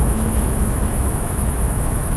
a late summer cricket in the backyard at midnight
Berlin, Germany, 4 September 2011